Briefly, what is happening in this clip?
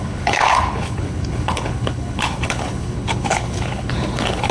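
Footsteps and small knocks on a hard floor.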